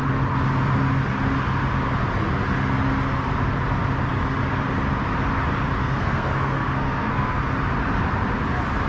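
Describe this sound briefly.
Steady rushing outdoor background noise.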